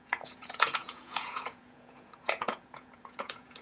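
A small paper powder packet being handled and emptied into a small glass: crinkling in short irregular bursts with small clicks, in three or four clusters.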